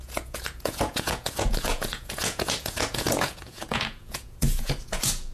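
A deck of tarot cards being shuffled and handled: a rapid, irregular run of crisp card clicks and flicks, with a louder stretch near the end.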